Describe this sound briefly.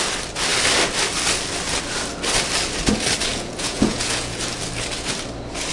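Tissue paper rustling and crinkling as it is smoothed flat by hand and tucked into a cardboard shipping box.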